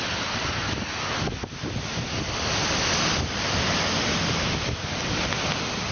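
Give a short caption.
Heavy storm waves breaking on rock ledges and water pouring back off them, a continuous loud wash of surf, with strong wind buffeting the microphone.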